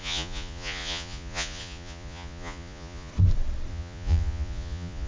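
Tarot cards being handled and shuffled: light papery clicks and rustles, then two soft low thumps about a second apart a little past halfway.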